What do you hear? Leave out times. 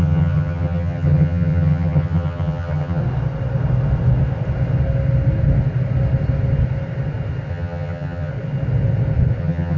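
A vehicle ferry's engine running, a steady low drone with a steady higher hum over it.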